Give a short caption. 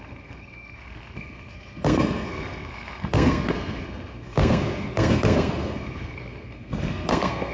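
Aerial fireworks going off.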